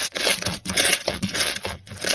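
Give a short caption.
Hands squeezing and pulling slime.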